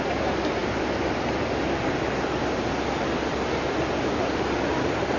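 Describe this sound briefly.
Steady, loud rushing of fast-flowing floodwater, with faint crowd voices underneath.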